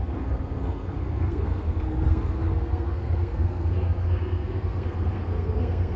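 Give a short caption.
MTR M-train electric multiple unit pulling out of a station and gathering speed, heard from inside the car: a steady low rumble that grows louder throughout, with a faint motor whine slowly rising in pitch.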